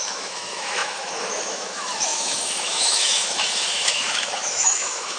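Outdoor natural ambience: a steady high-pitched hiss with a few short high chirps scattered through, and a single sharp click near the end.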